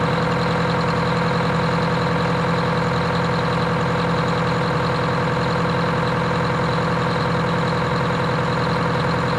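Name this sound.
diesel engine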